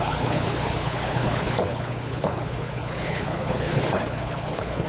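Cleaver strikes cutting up a large red snapper on a wooden chopping block: four short sharp knocks spread over a few seconds, over a steady low hum.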